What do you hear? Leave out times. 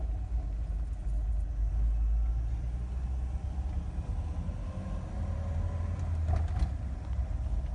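Cab of a 1987 Isuzu Pup pickup on the move: a steady low engine and road rumble, with the engine note rising and falling several times as the truck accelerates and shifts.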